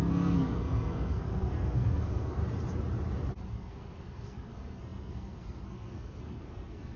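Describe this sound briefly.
Cabin sound of a moving Aston Martin DBX 707: a steady low rumble from the engine and the road.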